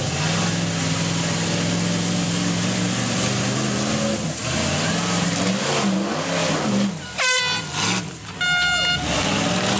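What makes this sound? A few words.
truck engine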